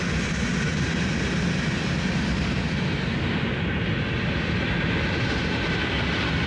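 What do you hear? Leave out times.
Steady rumble of a freight train's loaded aggregate hopper cars rolling past on the rails, mixed with the car's own running noise, heard from inside the car.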